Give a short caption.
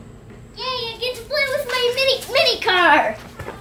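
A young child's high-pitched voice.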